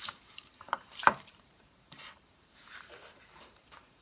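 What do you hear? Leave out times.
A cleaver chopping through Chinese broccoli (gai lan) stems and leaves on a bamboo cutting board: irregular crisp crunches and leaf rustling, with several sharp knocks of the blade on the board.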